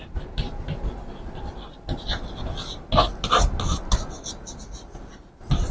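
Chalk writing on a blackboard: faint scratching strokes of the chalk across the board, busiest about three to four seconds in.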